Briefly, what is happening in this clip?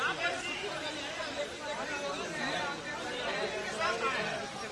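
Several people talking over one another, a run of overlapping chatter with no clear words.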